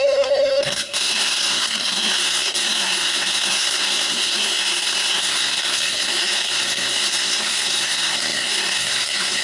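MIG welding arc from an R-Tech MIG180 spool gun on thin aluminium plate, a steady crackling hiss that strikes up about a second in and carries on without a break. The power has just been turned up a little, and the weld runs hotter with better penetration.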